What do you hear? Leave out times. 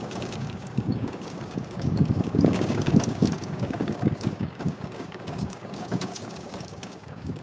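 A small open vehicle rolling over a dirt ramp.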